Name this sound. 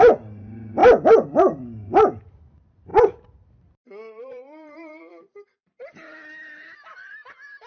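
dog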